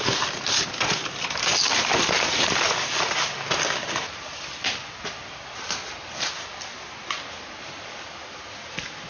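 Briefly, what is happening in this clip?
Someone moving about and handling materials: footsteps, rustling and crackling.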